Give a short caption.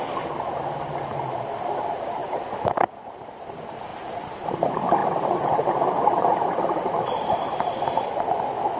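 Scuba diver breathing through a regulator underwater: three long bubbling rushes of exhaled air, each with a short high hiss from the regulator.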